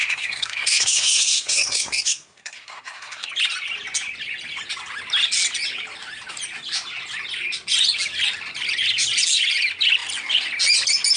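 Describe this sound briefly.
Small caged parrots, lovebirds among them, chirping and squawking in a constant chatter.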